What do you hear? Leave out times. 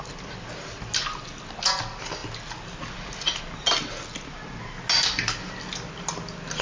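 Eating sounds from a meal eaten by hand: irregular short clicks and taps of fingers and utensils against a plate and pot, with soft chewing.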